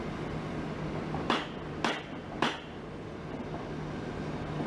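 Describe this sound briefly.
About eight sharp, ringing metallic knocks, irregularly spaced, over a steady low engine hum. After a sudden break, a freight train of loaded hopper wagons hauled by an E.483 electric locomotive passes with a steady rolling rumble of wheels on rail.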